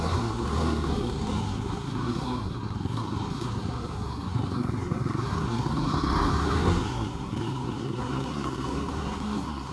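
Two dirt bike engines, a small children's dirt bike and a full-size motocross bike, running and revving as the bikes ride off together. The engine note rises and falls and is loudest about six and a half seconds in.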